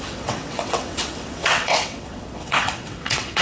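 Knife cutting through a green bell pepper on a plate: a string of short, sharp knocks and crunches, the loudest a little under two seconds in and two more near the end.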